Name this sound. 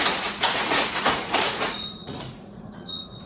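refrigerator alarm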